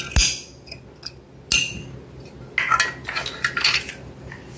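Screws and bolts clinking in a stainless steel tray as they are handled: two sharp clinks in the first two seconds, then a run of lighter clinks and rattles.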